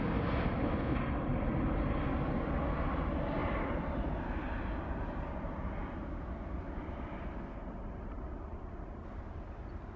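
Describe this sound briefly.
Boeing 787-9 twin-engine jet airliner climbing away after takeoff, its engine rumble fading steadily as it flies off into the distance.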